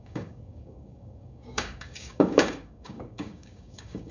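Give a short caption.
Irregular metallic clanks, knocks and scrapes of a new front strut assembly and tools being handled and worked into place on the steering knuckle.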